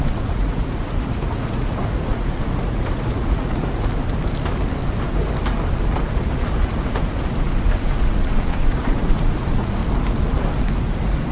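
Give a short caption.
Hard rain falling steadily.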